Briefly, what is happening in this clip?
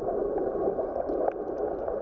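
Muffled underwater water noise picked up by a submerged camera.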